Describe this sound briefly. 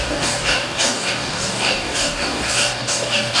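Soft rustling and scraping of sesame-coated dough balls being picked up and set down by hand on a cloth-lined tray.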